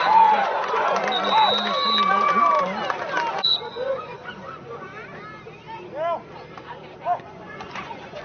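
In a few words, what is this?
crowd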